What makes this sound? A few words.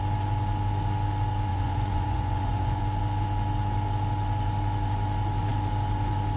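milling machine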